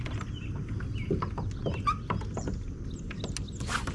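Birds calling from the shore: a string of short calls, with a brief hiss about four seconds in, over a steady low rumble.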